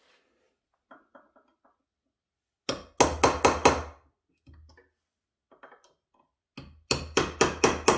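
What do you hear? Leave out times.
Hammer tapping on a cast-iron bench clamp fitted to a wooden workbench: three runs of quick, sharp blows.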